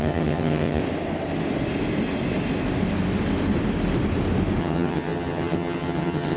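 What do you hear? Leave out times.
Class 57 diesel locomotives with a rake of coaches passing through.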